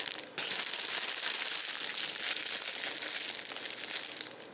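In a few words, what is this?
plastic wrap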